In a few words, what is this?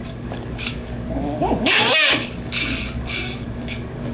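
dog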